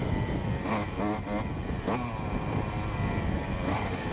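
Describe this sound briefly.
Honda CR125R's 125cc two-stroke single engine, fitted with a full Pro Circuit exhaust, being ridden and revving up and dropping back again and again as the rider shifts and rolls on and off the throttle. There is a low rumble of wind on the microphone underneath.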